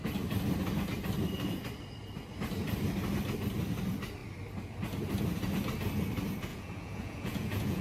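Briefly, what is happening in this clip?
E235-1000 series electric commuter train pulling out along the platform.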